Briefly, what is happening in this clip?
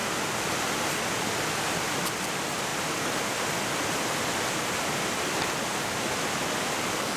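Steady rush of flowing river water.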